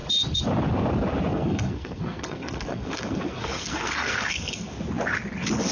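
Steady road rumble and wind buffeting the microphone from a moving vehicle. A passing vehicle's whoosh swells about three and a half seconds in, and two short high beeps come just under half a second in.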